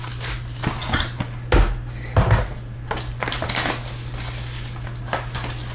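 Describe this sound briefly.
Foil card-pack wrappers crinkling and rustling as they are handled, with a few knocks as sealed card boxes are moved and set down. A steady low hum runs underneath.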